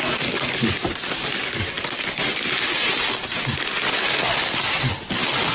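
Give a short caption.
Wrapping paper rustling and crinkling in irregular bursts as it is pulled off a gift box, with someone chewing and gnawing roast chicken underneath.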